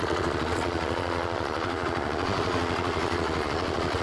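CFMoto NK400's parallel-twin engine idling steadily in slow traffic.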